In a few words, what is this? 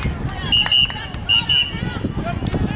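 whistle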